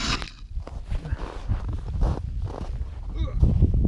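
A brief, sharp rustling scrape right at the start, then softer rustling of winter clothing as the person moves, over a continuous low rumble.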